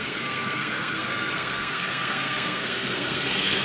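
N scale model train camera car running along the track, a steady whirring whine from its motor and wheels over a hiss, getting a little brighter near the end.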